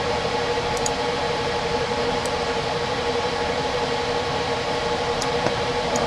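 Steady hiss of background room and microphone noise with a faint steady hum, and a few faint computer mouse clicks spread through it.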